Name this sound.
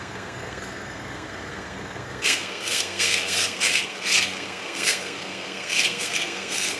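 servo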